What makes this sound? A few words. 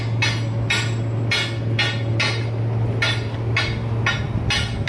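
hammer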